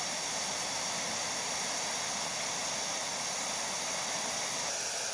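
Hot air balloon's propane burner firing in one long, steady, loud blast that cuts off near the end.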